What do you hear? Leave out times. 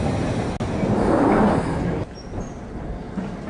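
London Underground Jubilee line train (1996 stock) with its doors open.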